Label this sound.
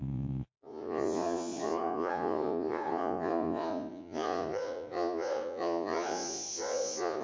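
dogs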